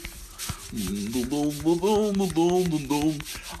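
Scratchy rubbing noise with scattered clicks, and about a second in a person's voice humming a run of short, level notes that stop shortly before the end.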